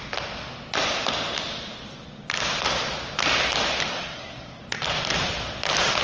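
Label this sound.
hand slaps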